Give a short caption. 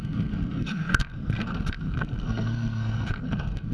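Mountain bike riding a dirt trail, heard through a camera mounted on the bike: a constant heavy rumble of tyres and wind buffeting, with scattered knocks and rattles over bumps and a low hum that shifts up and down in pitch.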